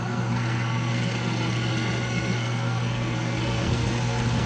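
WEN variable-speed benchtop drill press running with its cover off: the motor and the drive belt turning over the split variable-pitch pulleys, with a strong steady low hum.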